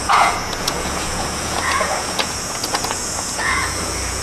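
A bird calls a few times in the background, loudest just after the start. A few faint clicks come as the oil filler cap and dipstick are unscrewed from the motorcycle's engine case.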